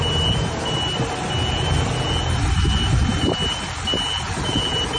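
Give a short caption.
A reversing alarm beeping: one high beep repeating at an even pace the whole way through, over a low rumble and background noise.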